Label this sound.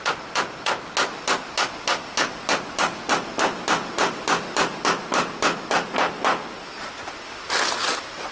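hammer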